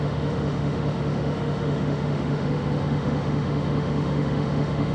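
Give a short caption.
GE GEU-20 diesel-electric locomotive's 12-cylinder GE 7FDL-12 prime mover running hard with a steady, fast chugging beat, heard close up from the cab side as the train gathers speed.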